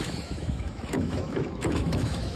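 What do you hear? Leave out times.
Wooden rowboat being rowed: oars dipping and splashing in the water, with irregular knocks from the oars working in their oarlocks, over a low rumble.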